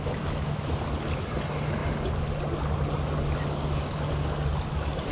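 Steady rushing of a river running over shallow rapids.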